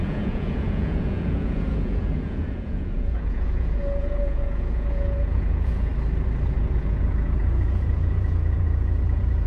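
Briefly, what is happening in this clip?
Scania L113CRL city bus running on the road, a steady low engine rumble throughout.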